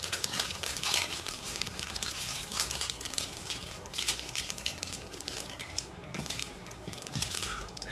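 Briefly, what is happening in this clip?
Crinkling plastic wrapping of a cheese package being handled, with many small clicks and crackles.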